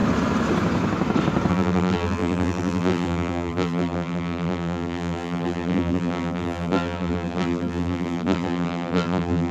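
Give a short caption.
Passenger coaches of a train rolling past close by, with a steady rumble and wheels clicking over the rail joints.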